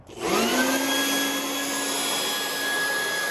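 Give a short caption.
Corded electric leaf blower starting up with a rising whine.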